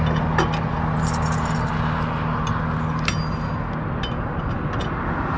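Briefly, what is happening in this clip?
A vehicle engine idling with a steady low hum over road noise, with a few scattered light metallic clinks.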